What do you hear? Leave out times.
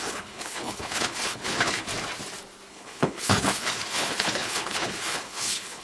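Cardboard cartons scraping and rubbing against each other as a large inner box is pulled out of its outer shipping box, with irregular rustling and several knocks and thumps.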